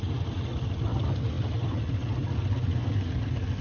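Motor vehicle engines running with a steady low rumble.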